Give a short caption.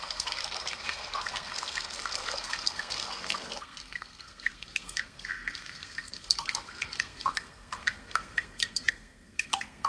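Water trickling and dripping, faint and steady.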